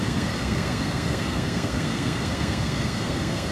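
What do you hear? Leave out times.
River water pouring over a stepped weir: a steady, deep rushing roar of white water that does not change.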